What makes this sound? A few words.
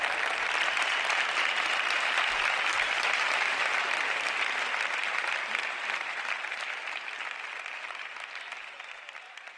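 applause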